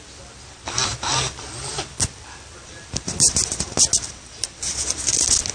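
Scratchy rustling and sharp clicks of a robot toy cat's plush fur rubbing and bumping against the microphone while it is held close, with crackly bursts a little past the middle and again near the end.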